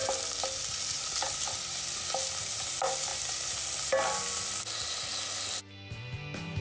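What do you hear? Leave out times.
Diced bacon sizzling in a little olive oil in a pot over medium heat, while a utensil is stirred and knocks against the pot now and then.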